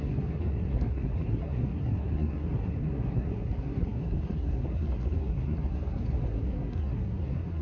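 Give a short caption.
Steady loud rumble of a jet airliner heard from inside the cabin.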